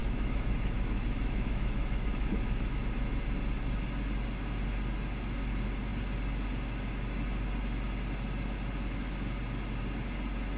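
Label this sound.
vehicle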